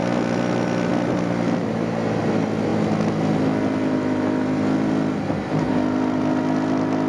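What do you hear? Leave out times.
Motorcycle engine running while riding, its note rising and falling as the revs change.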